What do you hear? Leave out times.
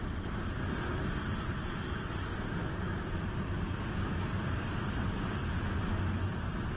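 Wind rushing over an action camera's microphone, mixed with a snowboard sliding and scraping over packed snow during a downhill run.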